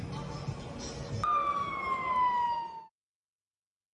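Emergency-vehicle siren cutting in abruptly about one and a half seconds in, a single clear tone falling slowly in pitch, over muffled voices and background noise. All sound cuts off suddenly about three seconds in.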